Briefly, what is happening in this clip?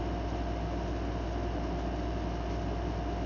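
Steady machine hum with a constant mid-pitched whine over a deep drone, unchanging throughout.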